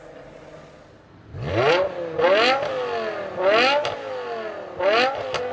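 BMW M5 E60's S85 5.0-litre V10 revved hard four times, each rev climbing quickly in pitch and falling back more slowly, with a few sharp cracks among them.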